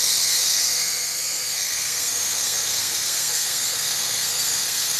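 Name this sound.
vacuum tool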